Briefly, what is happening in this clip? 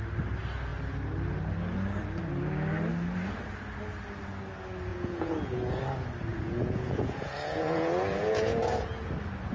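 Tuned MK7 Volkswagen Golf R's turbocharged 2.0-litre four-cylinder, fitted with an aftermarket turbo, revving up and down repeatedly as it accelerates between the cones of an autocross course.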